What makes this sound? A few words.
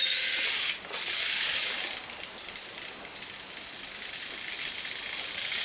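RC tractor motor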